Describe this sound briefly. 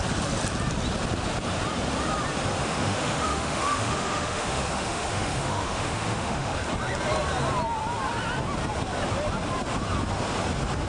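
Ocean surf breaking on a beach, a steady wash of noise with wind buffeting the microphone, and distant voices of people on the beach.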